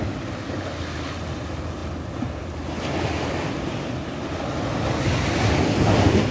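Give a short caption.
Sea waves breaking and washing against a concrete seawall.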